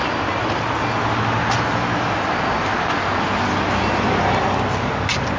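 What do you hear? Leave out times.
The rear door of a 2009 Dodge Journey clicks as its latch releases when the outside handle is pulled. A few light clicks and knocks follow as the door is handled.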